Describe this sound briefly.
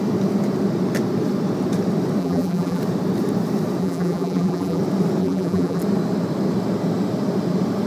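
Steady cabin noise of a jet airliner in flight: an even low rumble of engines and rushing air, with a few faint ticks.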